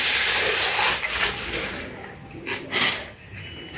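Paper napkin rustling and crinkling as it is rubbed across the mouth, dense and loud for about the first second and a half. Two short crackles follow near the end.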